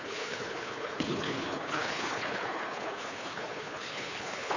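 Ice rink hall ambience: a steady hiss of background noise with faint voices, and one sharp knock about a second in.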